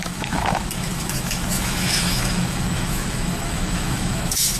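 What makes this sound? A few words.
spatula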